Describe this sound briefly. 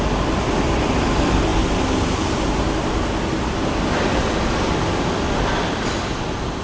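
Madrid Metro trains in an underground station: the steady rumble of a train coming out of the tunnel and running along the platform.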